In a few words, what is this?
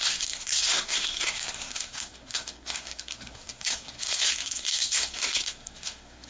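card pack wrapper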